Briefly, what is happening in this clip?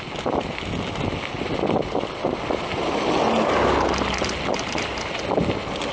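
Bicycle rolling down a rough dirt road: tyres crunching over loose gravel and sand, with frequent rattling clicks from the bike and wind buffeting the microphone in gusts.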